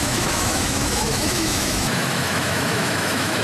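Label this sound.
boiling pot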